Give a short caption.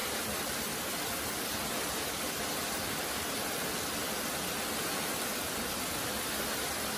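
Very heavy rain pouring down steadily: a dense, even wash of downpour noise with no letup and no thunderclaps.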